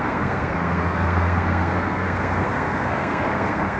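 Street traffic noise: a steady rumble, with a low engine hum that swells about a second in and fades a couple of seconds later.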